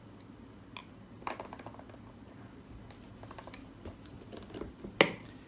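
Handling noise from a cardboard medical kit box: small clicks and rustles as gloved hands work over it, then one sharp snap a little after five seconds in as the box lid is put on.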